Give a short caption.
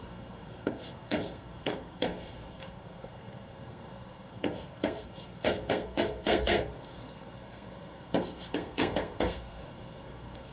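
White chalk writing on a green chalkboard: clusters of sharp ticks and short scratches as the strokes hit and drag across the board, with quiet pauses between characters.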